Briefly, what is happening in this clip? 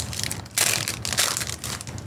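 Prizm football blaster box and card-pack wrappers being handled, crinkled and torn open.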